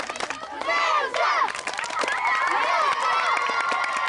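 A crowd of schoolchildren cheering and shouting in high voices, with many hands clapping.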